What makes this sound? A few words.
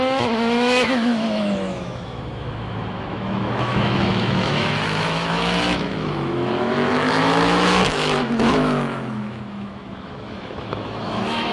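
race car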